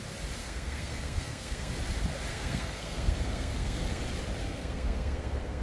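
Storm wind buffeting the microphone: a steady rushing noise with an uneven low rumble that grows stronger about halfway through.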